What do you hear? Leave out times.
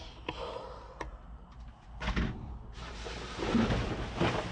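Plastic trash bags and food packaging rustling and crinkling as they are handled and shifted in a dumpster, with several dull knocks and thumps.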